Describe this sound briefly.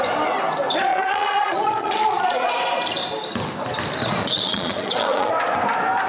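Basketball game sound in a sports hall: the ball bouncing on the hard court floor, mixed with players' and spectators' voices calling out, all echoing in the large hall.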